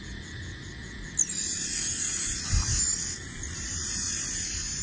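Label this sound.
insects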